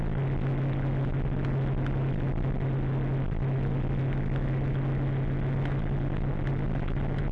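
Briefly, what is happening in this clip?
Kawasaki ZX-10R inline-four with a de-catted aftermarket exhaust, cruising at a steady speed. Its engine note holds one pitch throughout, under a loud, steady rush of wind and wet-road noise.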